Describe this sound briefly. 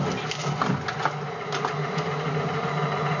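Twin-shaft shredder's steel blades crunching up a wooden table tennis paddle with rubber faces: cracking and splintering of the wood.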